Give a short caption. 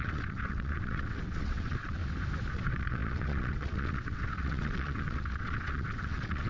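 Wind buffeting the boat-mounted microphone in strong wind, a steady heavy rumble, over the rushing hiss of water and spray off the hulls of an F16 Viper catamaran sailing fast.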